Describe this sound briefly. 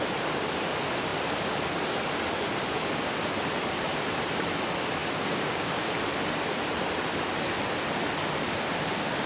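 Stream water rushing steadily, an even, unbroken noise with no change in level.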